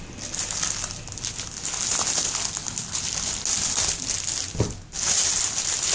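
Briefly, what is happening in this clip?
Clear plastic packaging cover crinkling as hands handle it and start pulling it open around a fabric duffel bag.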